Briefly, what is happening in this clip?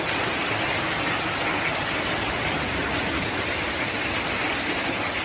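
Heavy hailstorm: hail and rain pelting the ground in a steady, dense hiss.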